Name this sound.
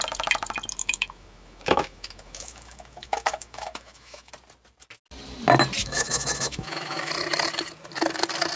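oil pouring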